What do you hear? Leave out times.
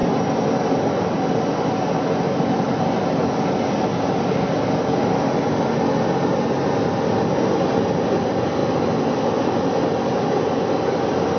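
Walter M601D turboprop engine of an Atlas Angel running steadily, heard from inside the cockpit.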